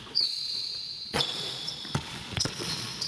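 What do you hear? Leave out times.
Basketball bouncing on a hardwood gym floor in an irregular dribble, with high squeaks in between from sneakers on the court.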